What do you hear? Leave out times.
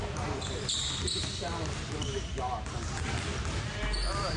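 Basketballs bouncing over and over on a hardwood gym floor, with short sneaker squeaks and indistinct voices, all echoing in a large gym.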